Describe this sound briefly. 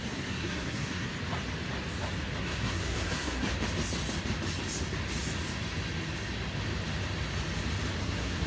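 Freight train cars (hoppers, gondolas and boxcars) rolling past close by.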